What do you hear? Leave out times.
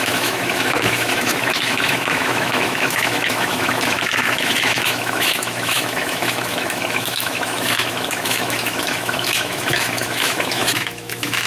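Kitchen handling of a raw steak: plastic wrap peeled off a styrofoam tray, a knife scoring the meat and a plastic glove crinkling, heard as scattered clicks and rustles over a faint steady hum.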